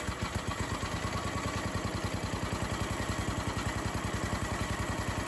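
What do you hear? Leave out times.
Briggs & Stratton 5 hp single-cylinder horizontal-shaft engine starting on a shot of starting fluid.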